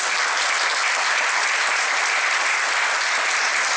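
Audience applauding steadily, a dense round of hand clapping.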